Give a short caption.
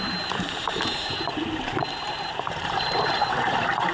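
Underwater sound of scuba divers breathing.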